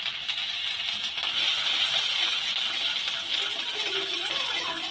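Chopped ginger sizzling and crackling in hot rice bran oil in an aluminium kadai, with scattered sharp pops. Toward the end a metal spatula stirs and scrapes it around the pan.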